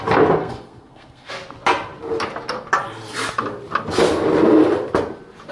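Instant gas water heater casings being handled on a table: several sharp knocks and clacks as they are set down and picked up, with scraping and rustling in between.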